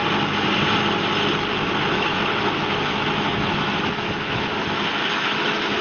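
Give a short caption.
Massey Ferguson 3070 tractor's diesel engine running steadily under the load of pulling a three-furrow Kverneland plough through sod.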